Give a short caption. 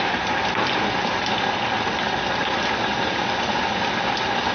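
Schneeball dough deep-frying in oil heated to about 350 °F in a stainless steel pot: a steady bubbling sizzle. A few light clicks of the metal spoons against the pot come through it.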